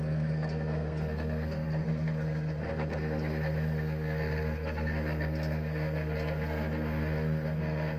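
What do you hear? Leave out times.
Salt Dogg SHPE2000 V-box salt spreader working from the back of a slowly moving truck: a steady low mechanical drone from the truck and the spreader running together.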